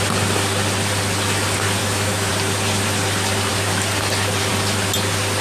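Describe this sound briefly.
A steady low electrical hum, with a few faint, isolated clicks and taps from small pieces of coral rubble and toothpicks being handled on a table.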